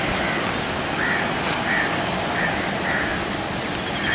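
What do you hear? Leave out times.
Birds calling.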